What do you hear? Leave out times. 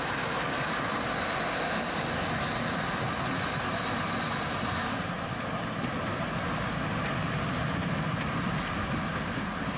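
Small narrow-gauge diesel locomotive's engine running steadily as it passes and moves off along the track.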